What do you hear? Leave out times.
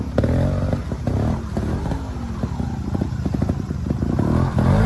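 Trials motorcycle engine running at low revs and blipping.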